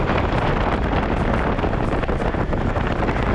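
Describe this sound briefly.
Wind buffeting the microphone of a moving motorcycle, with the motorcycle's engine and road noise underneath; loud and steady.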